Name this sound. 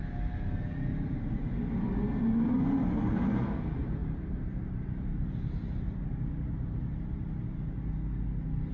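machine hum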